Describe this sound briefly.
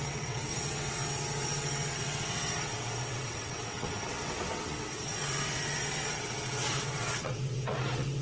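Cabinet table saw switched on and running with a steady hum while its blade cuts through a plywood panel.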